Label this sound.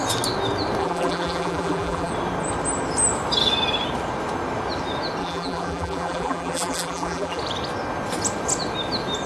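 songbird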